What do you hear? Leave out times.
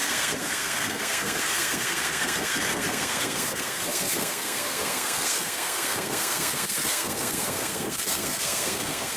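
Wind buffeting the microphone and water rushing past a fast-moving boat at sea.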